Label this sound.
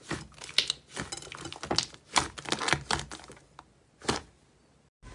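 slime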